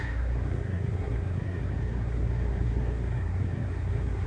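A steady low machine hum with a deep drone.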